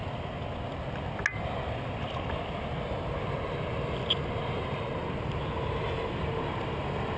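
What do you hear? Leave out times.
Steady wash of water against and along a plastic kayak's hull, picked up by a camera mounted on the bow.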